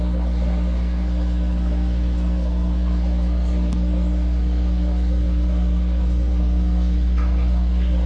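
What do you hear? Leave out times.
Steady bubbling and trickling of air bubbles from aquarium sponge filters and an air stone, picked up underwater, over a constant low hum.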